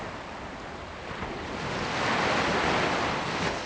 At the beach, Sound of the waves
Zoom H2n MS +XY